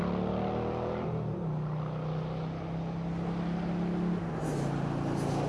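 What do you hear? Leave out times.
Class 175 Coradia diesel multiple unit passing: a steady diesel engine drone that shifts in pitch.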